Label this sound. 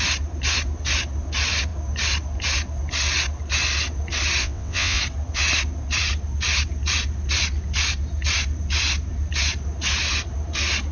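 spray paint can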